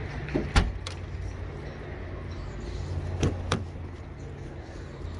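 A sedan's trunk lid swung down and latched shut with one sharp thump about half a second in, then two lighter latch clicks a few seconds later as a front door is opened, over a steady low rumble.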